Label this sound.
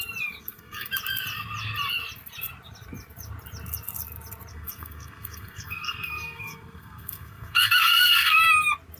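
rooster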